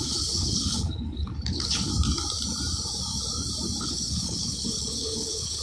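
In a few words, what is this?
spray can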